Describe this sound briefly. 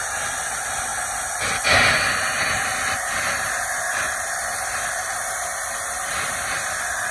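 Handheld hair dryer blowing a steady hiss of air.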